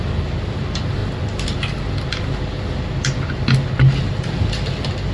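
Scattered light clicks and taps, with two louder knocks about three and a half seconds in, over a steady low hum.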